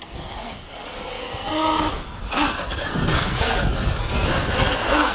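Brushless electric motor of a large RC desert truck whining up and down in pitch as the throttle is blipped, with the tires spinning and scrabbling through dry dirt.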